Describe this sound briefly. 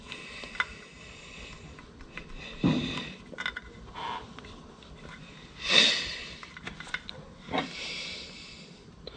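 Handling noises as rubber breather hoses are pushed through grommets in a motorcycle air cleaner backing plate.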